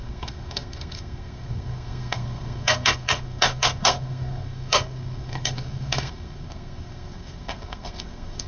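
A quick run of about six sharp clicking taps, then one more and two lighter ones: a plastic eyeshadow palette being knocked to shake crumbled eyeshadow out into a glass bowl.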